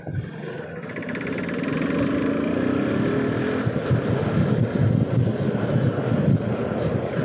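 Bajaj Pulsar NS200's single-cylinder engine running as the motorcycle rides along, heard from the rider's position. The sound comes in suddenly just after the start and stays steady.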